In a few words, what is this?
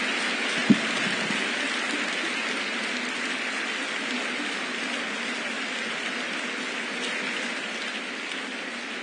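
applause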